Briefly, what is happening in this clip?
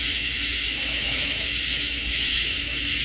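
A loud chorus of cicadas: a dense, steady high-pitched drone that holds without a break or pulsing.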